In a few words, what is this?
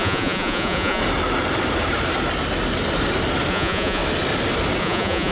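freight train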